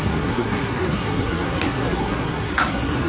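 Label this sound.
bar tools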